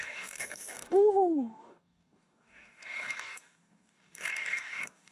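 Fishing reel buzzing in three short bursts as a hooked bass is played on the line, with a short excited 'woohoo' shout about a second in.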